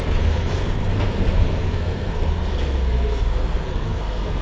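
Heuliez GX 327 city bus's engine idling while the bus stands still, a steady low rumble.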